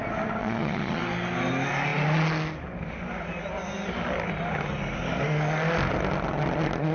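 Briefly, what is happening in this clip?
Ford Fiesta R5 rally car's turbocharged 1.6-litre four-cylinder engine driven hard, its pitch repeatedly climbing under acceleration and dropping through gear changes and braking for corners.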